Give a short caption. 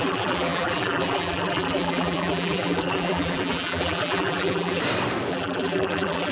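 Double-stack intermodal freight train rolling past close by: a loud, steady rumble and rattle of wheels and cars on the rails.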